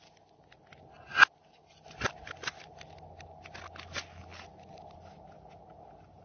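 Hands handling soft clay and small plastic makeup containers over a slime bowl: one sharp, loud click a little under one and a half seconds in, then several lighter clicks and taps.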